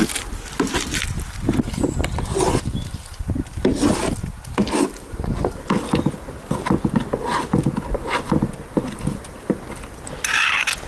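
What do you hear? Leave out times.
Boiled potatoes being mashed with a small glass jar in an aluminium bowl: irregular soft squelching presses and light clicks.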